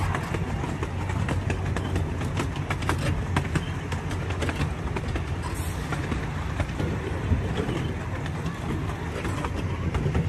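Miniature park train running on its track, heard from aboard a passenger car: a steady low rumble from the cars rolling, with frequent sharp clicks and rattles from the wheels on the rails.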